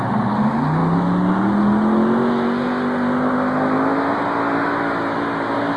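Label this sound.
tractor engine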